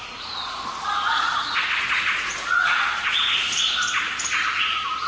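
Birdsong: several birds chirping and calling in quick, overlapping short notes, with a few brief high whistles.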